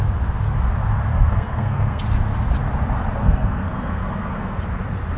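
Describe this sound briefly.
Wind buffeting the microphone of a camera lying in the grass: a steady, fluttering low rumble.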